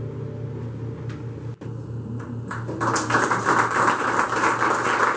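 The last notes of an acoustic guitar die away over a low steady hum, then the audience breaks into applause about two and a half seconds in, dense clapping that continues from there.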